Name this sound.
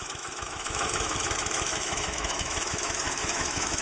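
tractor engine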